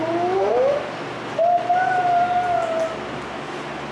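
A man's voice making drawn-out wordless sounds: a long tone rising in pitch in the first second, then after a short gap one steady, fairly high held note for about a second and a half.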